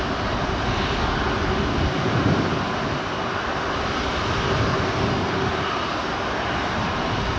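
Boeing 757-200's twin Rolls-Royce RB211 turbofans at takeoff thrust, a steady jet rumble and hiss heard from behind as the airliner accelerates away down the runway.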